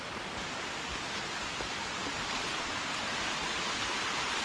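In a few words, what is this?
stream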